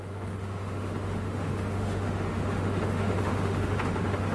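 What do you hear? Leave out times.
Locomotive with a snow plow ploughing through deep snow on the track.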